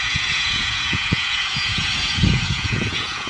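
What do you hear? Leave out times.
Steam locomotive and coupled diesel locomotives moving slowly past, a steady hiss over a low rumble.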